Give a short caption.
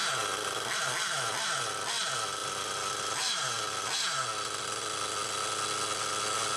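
Sirio .23 nitro engine in an RC truck, running with a high, buzzy idle.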